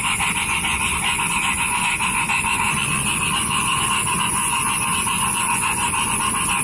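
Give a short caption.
A dense chorus of many frogs calling together after rain, steady and unbroken, with a thin high-pitched whine above it.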